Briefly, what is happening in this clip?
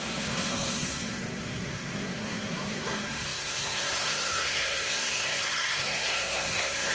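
Double-head tape superfinishing machine running.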